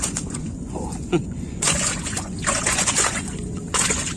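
Lake water splashing and dripping in several short bursts as a fishing net is hauled up out of the water.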